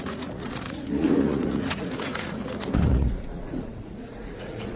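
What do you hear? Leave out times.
Rapid clicking of a 3x3 speed cube being turned fast.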